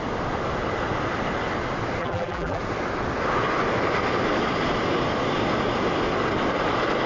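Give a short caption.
Surf washing up on a sandy beach.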